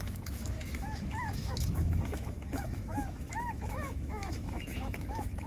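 Young puppies squeaking and whimpering while they nurse: many short, high little calls scattered through, over a low background rumble.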